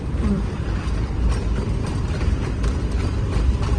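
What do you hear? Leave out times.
Airport luggage trolley being pushed along, its wheels and wire frame rattling and clattering in quick irregular clicks over a steady low rumble.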